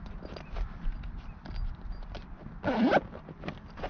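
Zipper on a small fabric fire-kit pouch being pulled closed in a run of short scratchy ticks, with the fabric rustling as it is handled.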